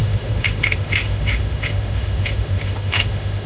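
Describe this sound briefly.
Prairie dog gnawing and crunching a treat held in its paws: faint, irregular crisp clicks of its teeth.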